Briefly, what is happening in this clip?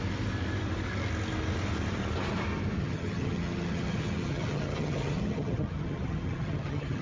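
A diesel vehicle engine running steadily close by, with an even low-pitched drone.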